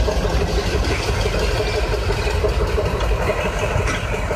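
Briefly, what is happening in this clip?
Diesel shunting locomotive passing close by, its engine running with a steady low rumble.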